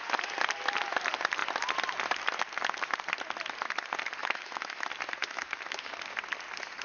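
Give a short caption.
Audience applauding.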